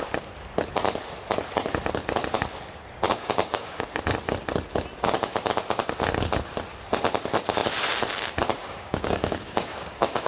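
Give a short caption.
Consumer 200-gram fireworks firing: rapid strings of sharp shots and pops.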